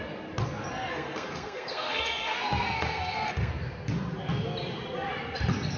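Volleyball rally in a large gym: several sharp slaps of hands hitting the ball, the loudest near the end, echoing in the hall, with players' voices calling out in between.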